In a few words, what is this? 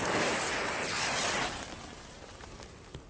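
firecracker fuse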